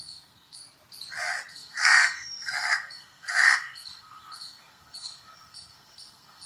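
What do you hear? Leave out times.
Crow cawing.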